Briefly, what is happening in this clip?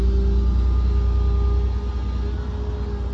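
Hydraulic excavator's diesel engine running steadily, heard from inside the cab, with a steady hydraulic whine as the boom and arm are worked.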